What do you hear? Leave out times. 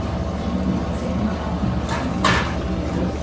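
Restaurant room noise.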